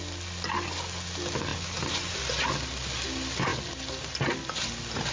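Shrimp frying in a hot nonstick pan, sizzling steadily, with a utensil clicking against the pan now and then as they are stirred.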